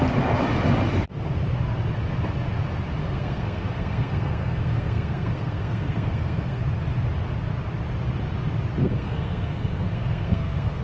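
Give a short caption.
KRL Commuter Line electric train passing close on a curve: a loud running rumble with clacks over the rail joints and a high wheel squeal.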